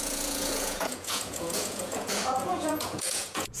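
Industrial sewing machines running with a steady whir, with a few sharp clicks about one, two and three seconds in.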